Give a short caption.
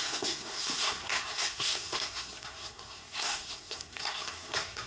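Kraft cardboard folder being opened and handled: rustling, scraping and sliding of cardboard and paper.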